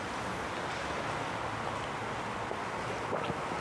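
Steady, low background of street traffic with wind on the microphone, with a couple of faint clicks near the end.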